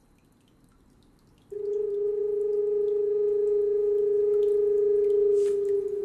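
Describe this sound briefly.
Slow solo notes on a small wind instrument held cupped at the mouth.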